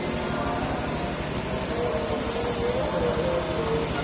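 Motorcycle engine idling close by: a steady low rumble. A faint wavering tone comes in over it about halfway through.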